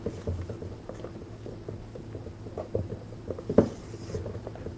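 Rubber spatula folding stiff beaten egg whites through a thick eggnog mixture in a stainless steel bowl: soft squishing and light scraping with scattered small clicks, and a sharper knock against the bowl about four seconds in.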